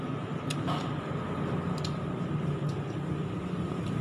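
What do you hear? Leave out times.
Steady low rumble of road traffic, with a constant high hum and a few faint clicks over it.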